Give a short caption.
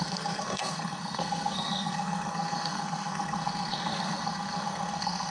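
A small motor on the fishing boat running steadily, a low hum with a faint steady whine.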